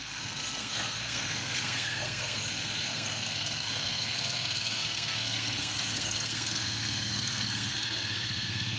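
A small engine idling steadily under an even hiss.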